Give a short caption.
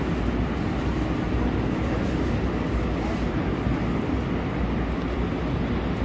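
Interior running noise of a light rail car in motion: a steady low rumble and hiss of wheels on rails, even throughout.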